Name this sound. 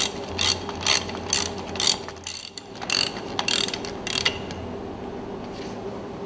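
ratchet spanner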